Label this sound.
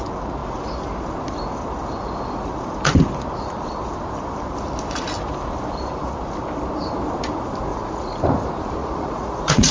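bow and arrow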